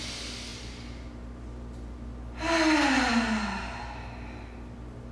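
A woman's deep breath in through the nose, then about two and a half seconds in a long audible sigh out that falls in pitch and fades: a yoga cleansing breath.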